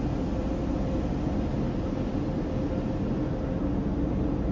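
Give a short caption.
Car-wash blower dryers running, heard from inside the car.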